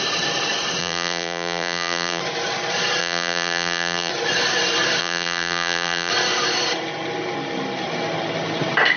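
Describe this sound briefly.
A power tool working on wood, running steadily.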